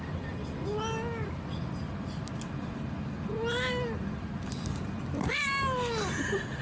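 Domestic cat meowing three times, each meow rising then falling in pitch; the third, near the end, is the loudest and comes just after a sharp click.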